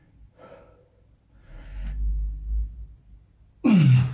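A man breathing hard from exertion during a long high-rep barbell squat set, short faint breaths and then a loud groaning exhale that falls in pitch near the end.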